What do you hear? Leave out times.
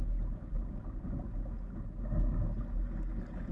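Kayak under way on the water, a steady rush of water and wind with a heavy low rumble of wind buffeting the microphone.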